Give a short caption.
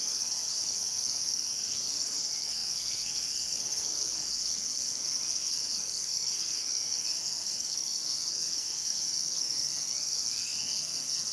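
Steady, high-pitched insect chorus.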